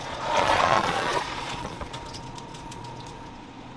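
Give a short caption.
Steady kitchen machine hum with handling noise: sesame seeds rustling and scraping as bagel dough is pressed into a tray of them, and soft taps as coated bagels are set on a metal baking sheet.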